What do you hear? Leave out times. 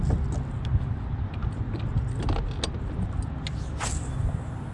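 Spinning rod being cast and its reel cranked: scattered light clicks and ticks.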